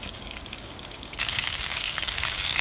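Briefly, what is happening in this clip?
Minced goose burger patty frying in a cast iron pan over an open wood fire: a steady, crackly sizzle.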